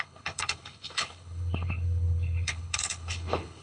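Irregular sharp metallic clicks of a long socket wrench working on a car's oil drain plug as it is loosened. A low hum rises and fades in the middle.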